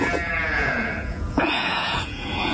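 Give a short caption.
Masala chai sipped and gulped from a glass, with a low drawn-out hum that slides in pitch.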